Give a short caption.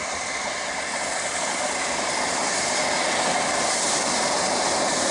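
LNER A3 Pacific steam locomotive Flying Scotsman and its train of coaches running through a station.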